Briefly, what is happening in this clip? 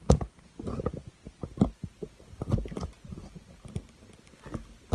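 Handling noise as a camera phone is picked up and moved by hand: a run of irregular clicks, taps and light knocks.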